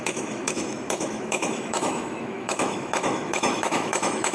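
Hammer tapping a dyna bolt (concrete sleeve anchor) into a drilled hole in a concrete wall: short, sharp metal-on-metal taps, about three a second, with a brief pause about two seconds in.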